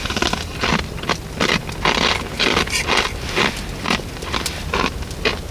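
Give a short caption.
A metal spoon clicks against a metal camping pot a few times.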